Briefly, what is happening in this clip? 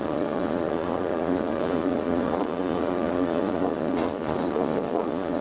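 Cab of a Class 87 25 kV AC electric locomotive at speed.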